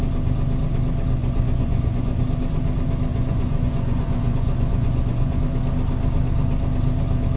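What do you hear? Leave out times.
Diesel engine of a 2008 Nissan Diesel Space Runner RA city bus (PDG-RA273KAN), heard from inside the bus, running at a steady, unchanging hum as at idle.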